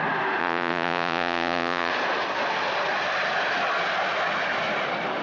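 Jet engine noise from a formation of Navy F/A-18 fighter jets flying past, a loud, steady roar of noise without breaks.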